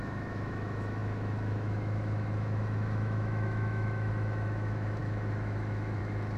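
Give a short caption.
Steady in-cabin drone of a Schweizer 300C helicopter in flight.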